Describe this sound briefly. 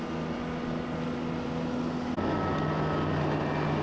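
Diesel engines of Piranha 5 eight-wheeled armoured personnel carriers running as they drive past one after another, with tyre noise on the road.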